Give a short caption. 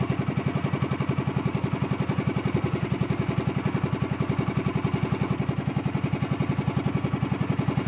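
Small engine of a motorized outrigger canoe (bangka) running steadily at constant speed, a fast even putter with no change in pace.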